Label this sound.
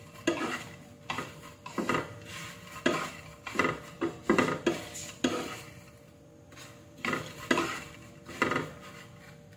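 frying pan stirring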